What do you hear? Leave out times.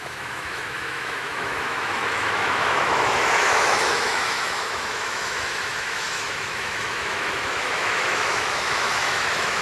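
A passing vehicle.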